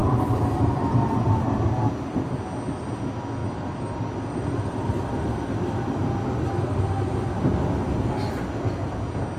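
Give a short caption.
R68A subway car running, with the howl of its traction motors sliding down in pitch over a steady rumble of wheels on rail as the train slows toward a station.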